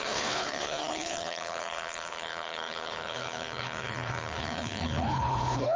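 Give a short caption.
Engine and propeller of a radio-controlled model Tucano at full power on its takeoff roll and climb-out.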